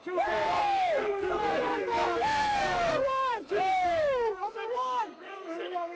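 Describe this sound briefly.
A group of people shouting and cheering together in celebration, many loud voices overlapping.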